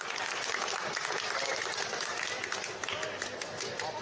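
Crowd applauding: many hands clapping at once, with a few voices underneath.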